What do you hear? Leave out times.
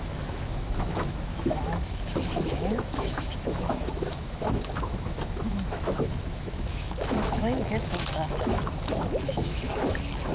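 Water lapping against a fishing boat's hull, with scattered light knocks and taps of gear on the deck.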